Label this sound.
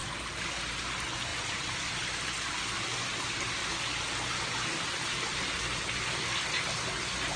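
running water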